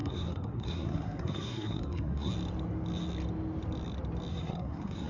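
Penn Fierce III 6000 spinning reel being cranked hard, its gears whirring in even pulses about twice a second with each turn of the handle, as line is wound in against a hooked snook.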